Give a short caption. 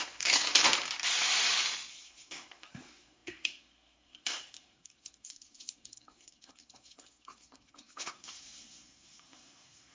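Frozen raspberries tipped from a plastic zip bag, clinking into a glass bowl with the bag crinkling.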